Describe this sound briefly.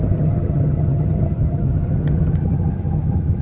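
Airbus A350-900's Rolls-Royce Trent XWB engines at takeoff thrust during the takeoff roll, heard inside the cabin over the wing.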